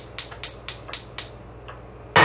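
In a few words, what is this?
gas stove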